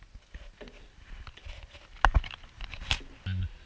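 Scattered clicks and knocks, the loudest two sharp knocks about two and three seconds in, followed by a short low-pitched tone near the end.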